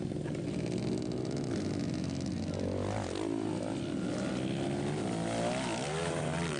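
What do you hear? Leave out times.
Several dirt-bike engines revving up and down as they race around a dirt grasstrack, the pitch rising and falling with the throttle through the corners and straights.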